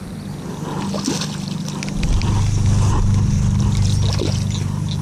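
Spinning reel being cranked as a small fish is reeled in to the bank, with light clicks and ticks from the reel and the handling of the rod. A steady low hum sets in about one and a half seconds in and runs under it.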